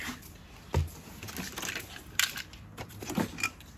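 Small handling noises: a thump about a second in, then a few light clicks and knocks as small toys are picked up and set down, with faint rustling.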